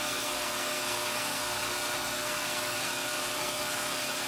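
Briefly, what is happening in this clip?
Steady background hiss with a faint, even hum, like a fan or air handler running, unchanging throughout; no sound from the engine parts themselves.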